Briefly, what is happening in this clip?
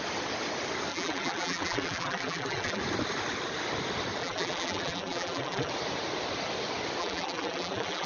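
Rushing water of a mountain waterfall and its rocky stream, a steady hiss.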